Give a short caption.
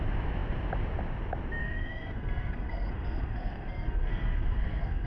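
Paraglider variometer beeping in short steady tones that step up and down in pitch, the sound it makes when the glider is climbing, over a steady rush of wind on the microphone.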